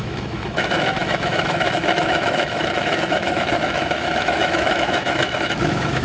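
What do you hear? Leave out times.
Street traffic: motorcycles and other vehicles running on a busy road.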